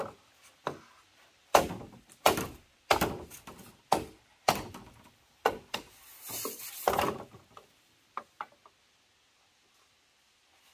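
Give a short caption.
Wood being chopped by hand.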